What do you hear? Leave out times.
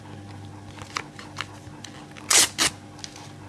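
Foil wrapper of a Panini football sticker packet being torn open and crinkled by hand, with the stickers inside handled.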